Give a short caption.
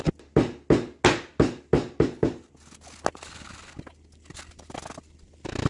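Casting sand being worked by hand at the molding table.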